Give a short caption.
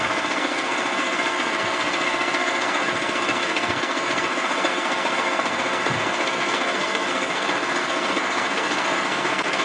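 Vertical milling machine taking a heavy cut along the edge of steel angle iron with a two-flute high-speed steel end mill at a slow feed. The cut makes a steady machining noise with a fast, even rhythm. The thin angle is deflecting under the heavy bite.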